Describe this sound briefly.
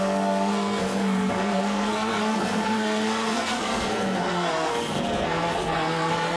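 Fiat Coupé Turbo race car's engine driven hard, heard from inside the stripped-out cabin: the revs climb and drop again and again as the driver accelerates, brakes and shifts between the slalom gates.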